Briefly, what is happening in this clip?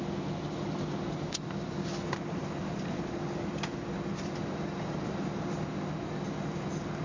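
Airbus A319 jet engines running at taxi power, heard inside the cabin as a steady low hum with a few sharp clicks.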